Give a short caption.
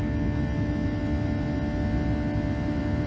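Boeing 737-800's CFM56 turbofan engines running steadily at high power, heard inside the passenger cabin: a heavy low rumble under a set of steady whining fan tones.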